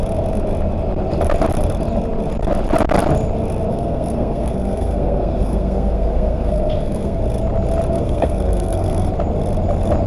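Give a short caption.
Volvo 8900LE city bus driving, with a steady engine and road rumble.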